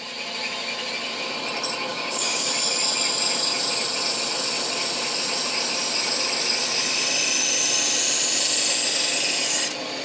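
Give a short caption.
Workshop machining noise as steel engine sleeves are worked: a steady scraping with high whines that rise in pitch again and again.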